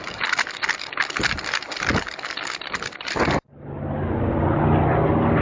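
Irregular clicks and rustling, then, after a sudden cut about three and a half seconds in, the steady hum of the E-flite Twin Otter model's twin electric motors and propellers, its pitch creeping slightly upward.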